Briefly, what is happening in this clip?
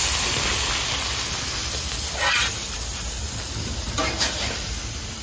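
Hamburger steaks sizzling on a Camp Chef flat top griddle as metal spatulas lift them off.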